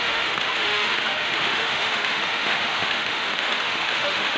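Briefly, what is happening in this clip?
Heavy monsoon rain and muddy floodwater rushing along a road, heard together as a steady, even hiss.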